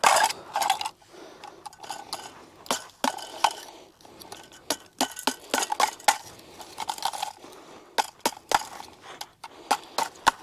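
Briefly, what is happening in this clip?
Irregular sharp knocks and clinks, some in quick runs: a chunk of ice being broken up by hand, the pieces clattering together.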